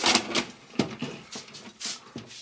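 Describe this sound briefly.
Plastic salad spinner being spun to throw rinse water off a basket of keyboard switch housings.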